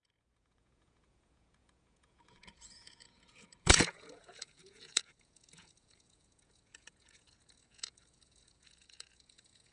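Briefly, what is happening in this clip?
Underwater sound from a submerged fish camera.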